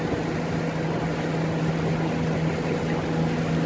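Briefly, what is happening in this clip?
Small boat's outboard motor running steadily at an even pitch under way, with water rushing along the hull.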